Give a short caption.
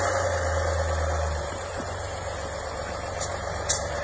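Off-road 4x4's engine running as it climbs a snowy track, growing louder as it approaches.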